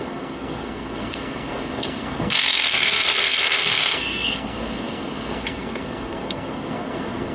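A workshop tool run in one loud burst of about a second and a half, a hiss-like noise that starts and stops abruptly, with a few light clicks before and after it.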